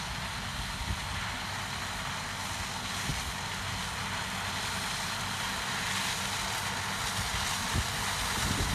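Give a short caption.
Broussard 223 double-row wholestalk sugarcane harvester cutting cane at a distance, a steady mechanical drone, with wind buffeting the microphone.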